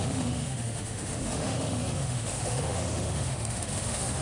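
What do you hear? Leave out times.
Supercharged V8 of a blown pro street 1970 Chevy Nova running steadily at low revs as the car rolls slowly past.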